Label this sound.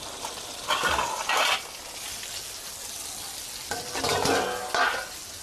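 frying fish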